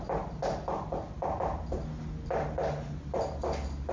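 Dry-erase marker writing on a whiteboard: a run of short strokes and taps, a few per second, with a pause of about half a second just after the middle. A low steady hum runs underneath.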